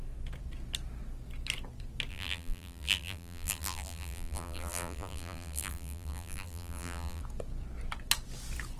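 Fingers with long nails picking apart boiled seafood, making a scatter of small, irregular clicks and crackles of shell.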